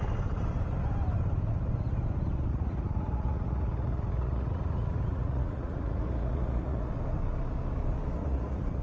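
KTM 390 Duke's single-cylinder engine running steadily while riding in traffic, under constant road and wind noise.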